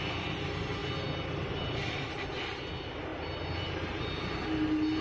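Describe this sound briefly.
CNC router spindle running at speed while its small bit cuts a polystyrene foam block.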